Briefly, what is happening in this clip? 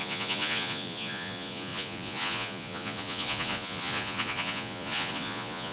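Scattered sharp clicks and creaks from the steel frame and gearing of a battery-powered coconut tree-climbing machine clamped on a palm trunk, over a faint steady low hum.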